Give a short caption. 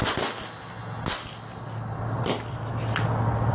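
'Crack the Whip' crackling firework burning on a spinning Beyblade.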